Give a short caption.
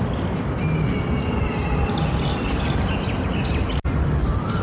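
Outdoor ambience with several birds calling and singing.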